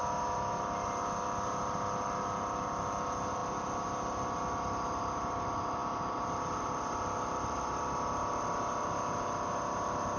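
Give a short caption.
Small air compressor running steadily, pumping up Firestone air-spring bags to level a pickup's rear under a heavy trailer tongue weight.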